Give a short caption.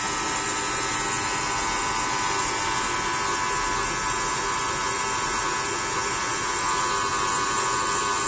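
Benchtop ultrasonic cleaner running.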